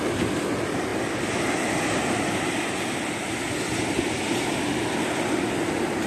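Surf breaking and washing up on a sandy shore, a steady rushing noise.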